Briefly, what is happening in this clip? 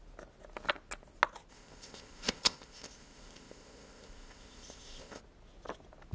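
Hand-painted wooden nesting doll halves being twisted apart, fitted together and set down: scattered sharp wooden clicks and knocks.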